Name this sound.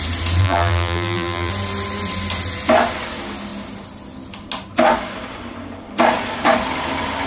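lathe chuck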